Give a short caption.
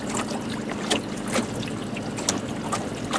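A boat's motor running steadily, with many small clicks and knocks over its hum.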